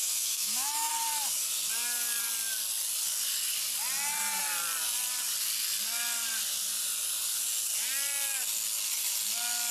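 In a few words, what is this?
sheep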